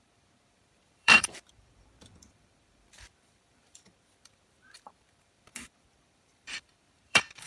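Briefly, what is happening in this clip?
Small metal parts and hand tools being handled: scattered clicks and clinks.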